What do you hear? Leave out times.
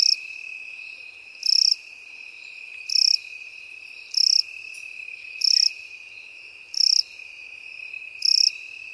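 Crickets and grasshoppers calling in field grass.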